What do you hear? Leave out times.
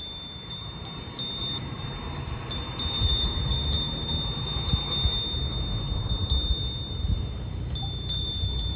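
A wind chime tinkling in the breeze: many quick, irregular strikes over a ringing tone that carries on throughout.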